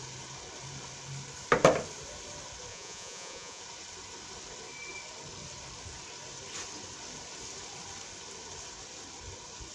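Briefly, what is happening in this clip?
Pot of sweet potato leaves (matembele) simmering, a steady hiss of boiling and steam.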